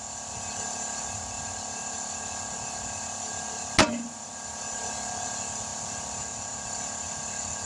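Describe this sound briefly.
A newly mounted car tire being inflated through an air chuck on its valve stem, with a steady hum throughout.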